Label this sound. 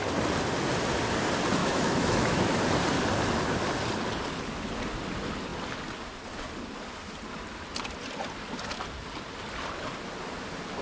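ocean waves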